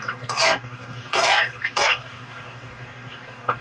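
Spatula stirring and scraping pieces of meat in a thick tomato sauce in a steel wok: four quick scraping strokes in the first two seconds, then a single light tap near the end.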